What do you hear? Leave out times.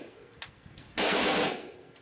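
Short bursts of fully automatic rifle fire in an indoor range.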